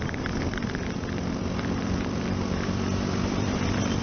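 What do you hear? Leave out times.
Briggs & Stratton LO206 single-cylinder four-stroke racing kart engine at full race pace, its note falling and climbing again several times as the kart brakes for corners and accelerates out.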